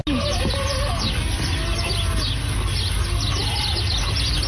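Many small birds chirping constantly: short, falling chirps overlap in a dense chatter over a steady low rumble. The sound drops out for an instant just after the start.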